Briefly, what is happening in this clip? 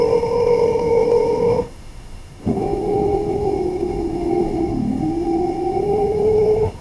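A person's voice holding long, low sustained notes, four of them separated by short pauses, its main resonance drifting slowly up and down, as a practised vocal technique.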